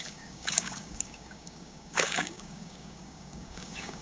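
Small splashes from a hooked sunfish thrashing at the pond surface beside the boat as it is played on a fly line: a few faint ones, the two loudest about a second and a half apart.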